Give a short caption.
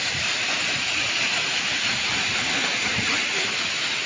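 Waterfall plunging down a rock face onto boulders and into a shallow pool.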